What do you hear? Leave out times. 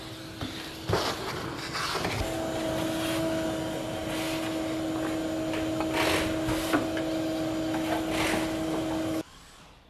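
Wet/dry shop vacuum running, its hose sucking dirt and debris out of a truck's engine bay, with a steady humming tone and scattered scrapes and rattles as the nozzle is worked around.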